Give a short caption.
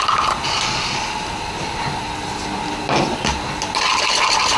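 Plastic medicine syringes and a small plastic cup handled on a kitchen countertop, making small clicks and clatters.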